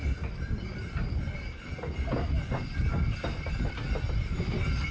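Hooves of a two-horse team clip-clopping through snow as they pull a sleigh, over a steady low rumble, with a faint steady ringing of sleigh bells.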